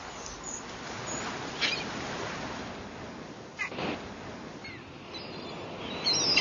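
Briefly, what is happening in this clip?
Seaside ambience: waves washing in and out as a rising and falling hiss.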